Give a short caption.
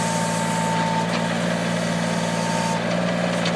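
Kubota L35 tractor-loader-backhoe's diesel engine running steadily while its hydraulic functions are worked.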